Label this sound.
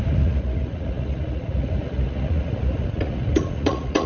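hammer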